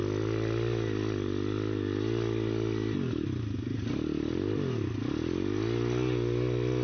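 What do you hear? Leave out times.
Pit bike with a 140cc YX single-cylinder four-stroke engine, ridden off-road, its engine revving up and down again and again as the throttle opens and closes.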